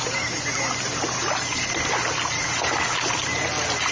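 Lakeside boat ambience: distant voices of people on the boats and shore over a low steady hum, with scattered small knocks and one sharper knock near the end.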